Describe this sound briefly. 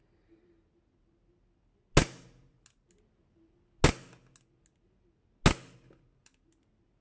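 Archon Firearms Type B gas-blowback airsoft pistol firing eight single shots, each a sharp crack with the slide cycling.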